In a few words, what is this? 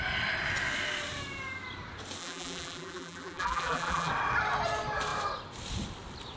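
rooster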